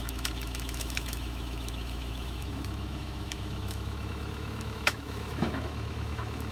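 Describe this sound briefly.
John Deere 135C excavator's diesel engine running steadily, with a tone above it that shifts now and then as the machine works.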